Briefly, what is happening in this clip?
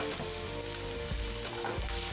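Onion, grated carrot and garlic sizzling in olive oil in a non-stick frying pan as the carrot is tipped in and stirred. A slotted spatula knocks and scrapes against the pan now and then.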